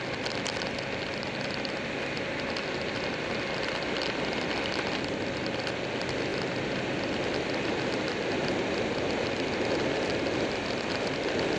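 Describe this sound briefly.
Steady wind rush over the microphone of a camera on a moving Buell 1125R motorcycle, with the bike's V-twin engine running underneath.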